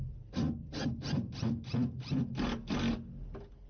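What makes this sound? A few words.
hammer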